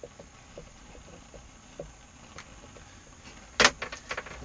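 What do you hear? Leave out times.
Hand-handling noises as a fish is unhooked: faint clicks and rustles over a low steady rumble.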